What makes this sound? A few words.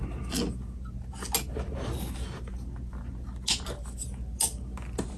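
scissors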